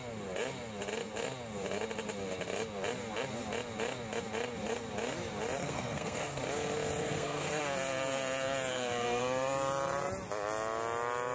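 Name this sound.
motorcycle engine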